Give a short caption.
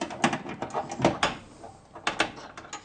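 Metal clicking, knocking and scraping as a rotisserie spit loaded with a chicken is worked into its mounts inside an air fryer oven.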